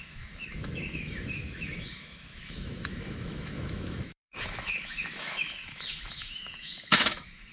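Air blown through a metal fire-blowing pipe into a wood fire: a low rushing sound in two long breaths, with birds chirping. Later a single sharp metal clack as the hot sandwich maker is set down on the grill.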